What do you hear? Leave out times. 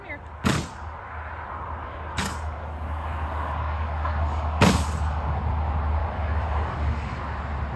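Sharp knocks and clacks from a slanted board training obstacle as a dog works on it, about seven in all, irregularly spaced.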